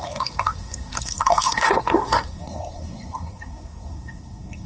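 Water splashing and dripping as a plastic toy bus is rinsed in shallow stream water and lifted out, with the loudest splashes about two seconds in, then quieter.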